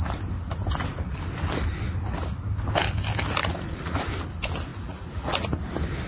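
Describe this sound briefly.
Crickets chirring in a steady, unbroken high-pitched chorus.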